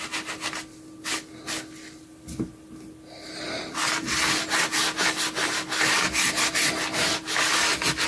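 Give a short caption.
A yellow sponge rubbed quickly back and forth over wooden slats, a rapid scrubbing in several bouts separated by short pauses.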